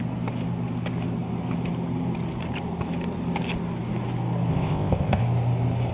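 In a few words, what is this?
motor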